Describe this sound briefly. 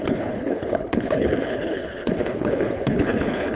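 Fireworks going off: aerial shells bursting in the sky, heard as many sharp bangs and pops in quick, irregular succession over a continuous crackling haze.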